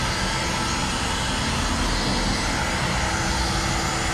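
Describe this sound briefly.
Electric heat gun running steadily, its fan blowing hard with a steady hum, used to heat-shrink tint film onto a windshield.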